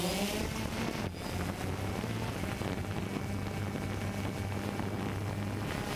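DJI Phantom 2 quadcopter's four brushless motors and propellers: the pitch rises in the first half second as they finish spinning up, then holds as a steady drone through takeoff and climb. Propeller wash buffets the drone's own microphone.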